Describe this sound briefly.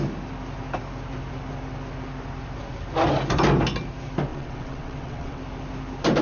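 A pickup truck engine idles steadily, with several sharp knocks and clanks and a short run of quick clicks as the camper's tie-down straps and hardware are worked.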